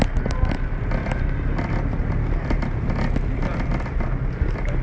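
Bicycle rolling over block paving: a steady rough rumble from the tyres with many small clicks and rattles scattered through it.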